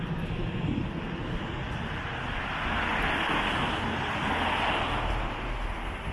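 A vehicle passing by over a low rumble of city traffic: its noise swells to a peak about halfway through, then fades.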